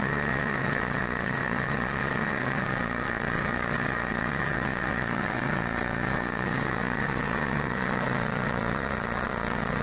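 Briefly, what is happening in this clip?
Small engine running steadily, driving a homemade rotary water-well drill rig as it drills, with a steady high-pitched whine over the engine note.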